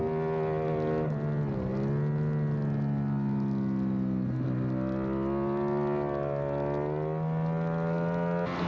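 Yamaha YZF-R7's parallel-twin engine at racing speed, heard from on board the bike. Its pitch climbs, drops sharply about one and a half seconds in and again about four and a half seconds in, climbs again, then dips briefly near the end.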